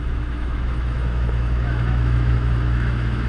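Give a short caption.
Dive boat's engine running steadily under way.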